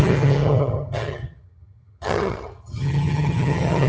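A man talking, with a brief break of near silence just before the middle, where the recording cuts.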